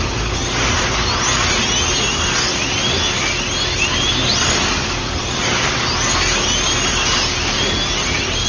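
Several slot cars' small electric motors whining as they race around the track, each whine rising in pitch as a car accelerates, with several overlapping cars passing every second or two.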